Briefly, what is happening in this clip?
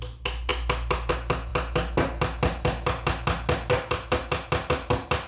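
Small brass-faced hammer tapping the ejector retaining pin into a Desert Eagle bolt.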